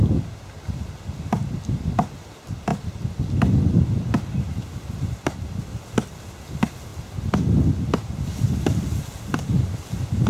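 Sharp chopping knocks from a blade cutting at coconuts, evenly spaced at about one every two-thirds of a second. Gusts of wind rumble on the microphone, swelling twice in the middle and again near the end.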